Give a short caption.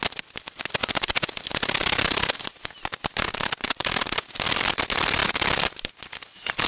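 Metal bench plane shaving rough pallet-wood boards by hand: quick repeated strokes, each a scraping hiss of the blade cutting, in runs broken by a few short pauses.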